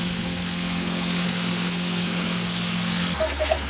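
A motorboat's engine running at a steady pitch under a wash of wind and water noise. About three and a half seconds in, the hum switches abruptly to a lower one.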